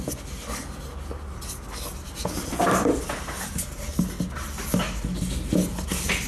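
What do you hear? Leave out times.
Hands handling a rigid cardboard gift box: faint rubbing and scraping of paperboard with scattered light taps as it is picked up, turned over and its lid pulled off.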